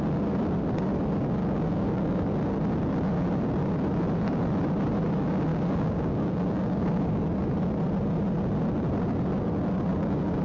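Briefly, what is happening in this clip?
Police patrol car's cabin at about 117 to 136 mph: a loud, steady drone of engine, tyres and wind as the car keeps accelerating.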